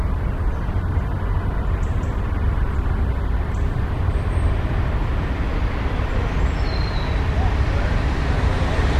Kapellen, België - Sluitingsprijs Putte - Kapellen
the last cycling race of the year in Putte - Kapellen
waiting for "the peleton"
Kapellen, Belgium